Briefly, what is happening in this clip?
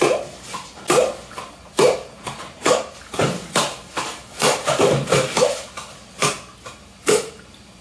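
Cupped-hand 'water drop' claps: each clap is a sharp pop with a short hollow tone, like a drop falling into water.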